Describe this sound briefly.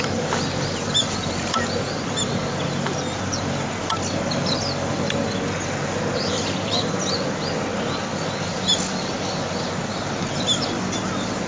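Japanese white-eyes (mejiro) calling among the blossoms: short high chirps scattered throughout, over a steady low background hum.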